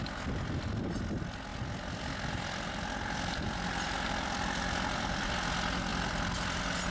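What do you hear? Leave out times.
John Deere 2850 tractor's diesel engine working under load as it pulls a two-furrow reversible plough through the soil.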